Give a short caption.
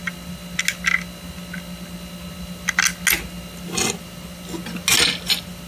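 Small scattered clicks and taps of hands handling a Roomba 650 wheel module's plastic gear case and its small screws.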